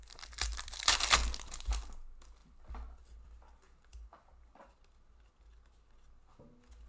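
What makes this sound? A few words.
card pack wrapper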